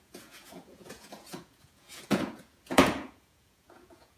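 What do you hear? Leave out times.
A rolled cardboard tube being clawed, pushed and dragged by a cat against a wooden floor and furniture, making irregular scrapes and rustles. There are a few sharper knocks.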